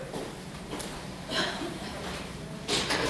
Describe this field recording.
Recorded inside the security office at Muhlenberg College during a busy day.